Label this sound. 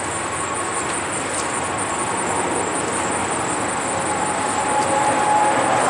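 traffic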